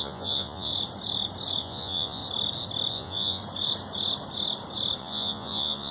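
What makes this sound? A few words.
insect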